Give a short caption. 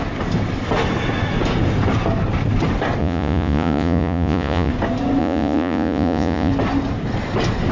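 Passenger train's carriage wheels clattering and knocking over rail joints and points as it runs slowly into a station, heard from a carriage window.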